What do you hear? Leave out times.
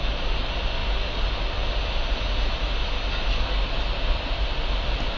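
Steady interior noise of a Class 334 electric multiple unit: a continuous low rumble with a haze of hiss and faint steady high-pitched tones.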